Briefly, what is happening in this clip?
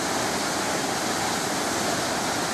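A waterfall: a steady, even rush of falling water that doesn't vary.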